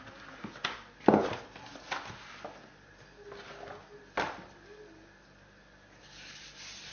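Dough being handled on a cloth-covered kitchen counter: a few sharp knocks and taps as the wooden rolling pin and the rolled sheet of dough are lifted and set down, then a hand rubbing flour across the cloth for about a second near the end.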